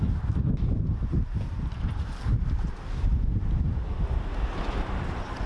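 Wind buffeting the microphone, an irregular low rumble.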